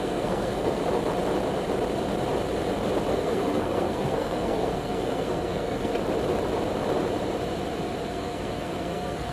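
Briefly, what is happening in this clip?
Light single-engine propeller airplane's engine and propeller droning steadily in flight, heard from on board.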